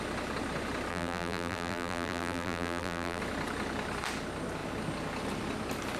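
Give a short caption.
Tour bus engine idling steadily.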